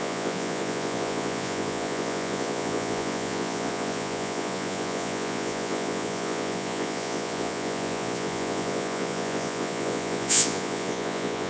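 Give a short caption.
A DC TIG welding arc on mild steel running quietly, a steady soft hiss with a faint hum.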